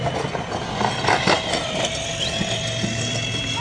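Steady sideline ambience with a faint hum, broken by two sharp knocks about one and a half seconds in, a fifth of a second apart.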